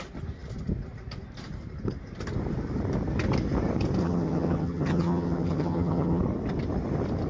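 Seaton narrow-gauge electric tram running along the track, its wheels clicking over the rail joints. About two seconds in, a louder steady rushing noise sets in.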